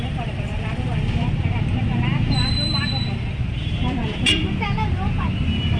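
Indistinct voices over a steady low rumble, with one short sharp click a little past the middle.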